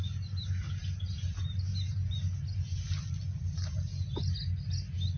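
Insects and birds: a continuous high-pitched insect trill, with birds chirping in short repeated notes that come thicker near the end. Under it runs a steady low rumble.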